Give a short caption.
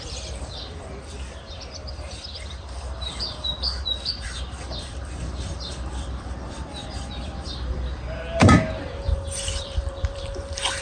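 A knife cutting raw meat on a wooden chopping board.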